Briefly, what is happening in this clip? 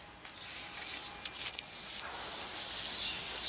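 Banner material rustling and rubbing in irregular bursts as a long strip of it is handled, folded and turned over.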